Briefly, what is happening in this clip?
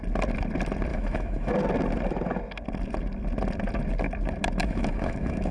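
Mountain bike riding a loose gravel and stone trail: tyres crunching over the stones, with frequent small knocks and rattles from the bike, over a steady low rumble of air buffeting the camera microphone.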